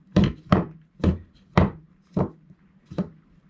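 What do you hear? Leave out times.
A wooden strip with a hot-glued aluminium edge guard knocking against a wooden workbench as it is turned over and handled.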